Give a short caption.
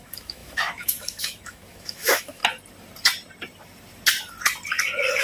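Close-miked eating of instant noodles.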